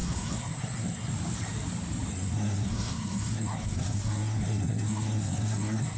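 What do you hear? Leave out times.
Steady high-pitched chorus of insects, a continuous fine pulsing buzz, over a low steady rumble.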